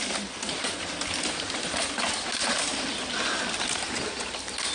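Mountain bikes passing on a rough dirt trail: irregular clicks and rattles from the bikes, with a cluster of louder knocks about two and a half seconds in.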